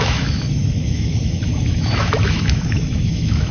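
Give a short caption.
Water splashing at the edge of a rocky lake bank as hands work in the shallows, in a few separate splashes over a steady low rumble.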